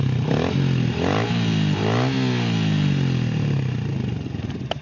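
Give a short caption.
Honda CRF110 pit bike's small single-cylinder four-stroke engine running.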